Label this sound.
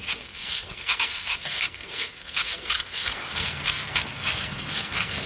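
cow; broom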